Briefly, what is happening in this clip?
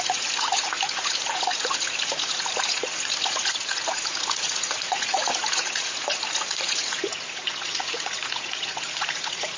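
Water trickling and splashing steadily from a small man-made waterfall into a shallow pond, with many small drips and splashes.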